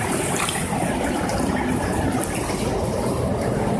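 Shallow water flowing and trickling among rocks: a steady, unbroken rushing noise.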